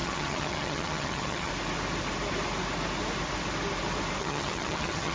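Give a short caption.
Lorry-mounted crane's diesel engine running steadily, with an even hiss.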